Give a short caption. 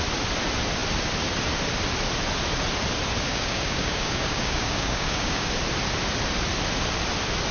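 Steady, loud static hiss spread evenly from low to high pitches, unchanging throughout, with no other sound in it.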